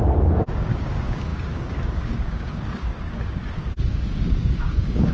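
Wind rumbling on the microphone outdoors: a low, fairly quiet rumble that breaks off sharply about half a second in and again about three and a half seconds in.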